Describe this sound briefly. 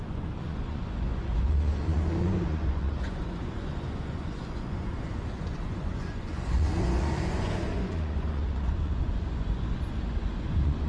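City street traffic: cars and other road vehicles passing at a wide intersection, with a steady low rumble.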